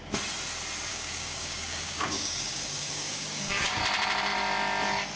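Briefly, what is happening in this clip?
PVC window corner-cleaning machine running through its cycle.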